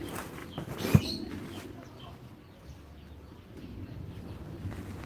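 Rustling and crackling of someone moving through undergrowth over dry leaf litter, with one sharp snap about a second in. Faint short bird chirps follow over a quiet background.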